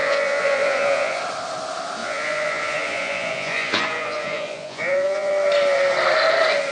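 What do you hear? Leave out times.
Lambs and ewes bleating, many calls overlapping with no pause.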